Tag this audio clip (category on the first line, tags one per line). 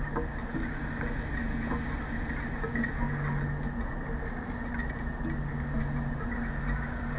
Soundscapes > Nature
phenological-recording
nature
soundscape
field-recording
natural-soundscape
weather-data
Dendrophone
modified-soundscape
alice-holt-forest
data-to-sound
raspberry-pi
artistic-intervention
sound-installation